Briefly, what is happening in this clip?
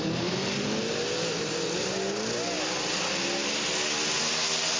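Two old pickup trucks' engines drag racing.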